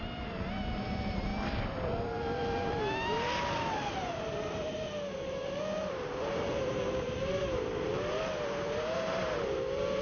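FPV quadcopter's brushless motors whining, several close tones that rise and fall together with the throttle as it dives and pulls out, over a steady rush of wind and propeller noise.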